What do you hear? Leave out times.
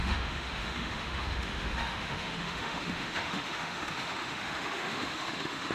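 Heavy storm rain falling steadily, a dense even hiss.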